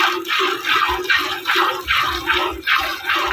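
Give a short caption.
Hand milking of a cow.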